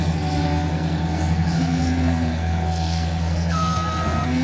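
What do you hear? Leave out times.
Cat 299D3 compact track loader's diesel engine running under load, its pitch rising and falling as it works the ground.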